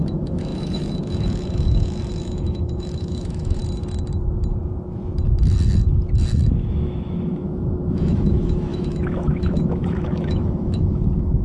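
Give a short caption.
Fishing reel being cranked, its gears whirring and clicking steadily as line is reeled in against a hooked fish on a bent rod.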